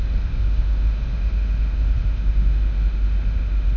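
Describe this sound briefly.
Motorcycle engine running at road speed, with a heavy steady rumble of wind and road noise on the body-mounted microphone.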